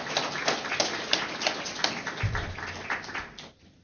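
Audience applauding, dying away shortly before the end, with a low thump about two and a half seconds in.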